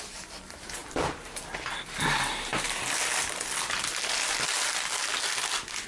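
Clear plastic wrapping of a bundle of diamond-painting drill bags crinkling as it is handled and set down, with a single sharp knock about a second in.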